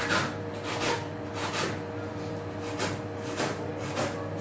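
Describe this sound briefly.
Kitchen knife chopping an onion on a plastic cutting board.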